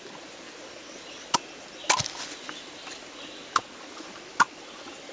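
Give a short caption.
Husks being torn and stripped off fresh bamboo shoots, a rustling, tearing sound.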